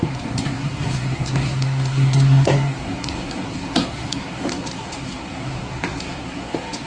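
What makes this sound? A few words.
sparrow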